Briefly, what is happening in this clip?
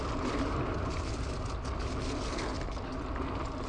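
Mountain bike rolling fast down a dirt singletrack.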